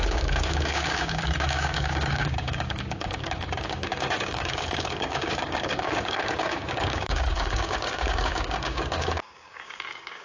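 Marbles rolling and clattering down a marble-run chute, a dense rapid rattle of clicks as they bounce off the baffles. About nine and a half seconds in it stops abruptly, leaving a faint steady hiss with a thin high tone.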